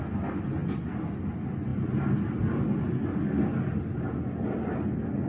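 Steady low rumble, with a few faint crinkles of a clear plastic blister pack being handled.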